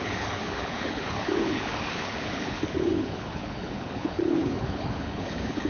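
Pigeon cooing: short low coos about every second and a half, over a steady hiss.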